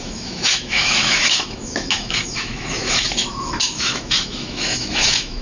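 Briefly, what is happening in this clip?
A utility-knife blade scraping leftover PVC foam board off a wooden strip in short, irregular strokes.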